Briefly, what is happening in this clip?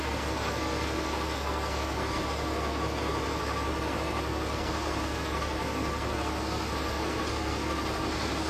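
Bell 429 GlobalRanger helicopter's twin turbine engines and rotor running on the ground before lift-off.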